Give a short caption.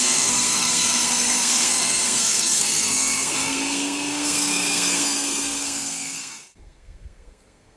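Makita MLT100 table saw ripping a large sheet of plywood, a steady motor whine under the noise of the blade in the wood.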